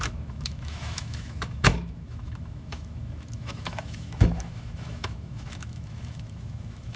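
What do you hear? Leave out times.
Plastic case of a PowerBook 1400 laptop being handled and its lid opened: scattered light clicks and knocks.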